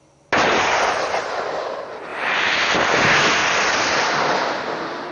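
A GasGun propellant charge confined in a perforated canister going off: a sudden blast about half a second in as the detonator and det cord fire, then the propellant burning rapidly with a loud rushing noise that dips, builds to a second, louder peak about three seconds in, and slowly dies away. The late build-up is the pressure rising in the progressively burning propellant.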